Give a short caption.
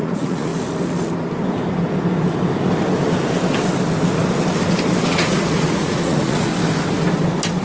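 Boat engine running with a steady low drone under the rush of churning whitewater alongside the hull, with a few sharp clicks.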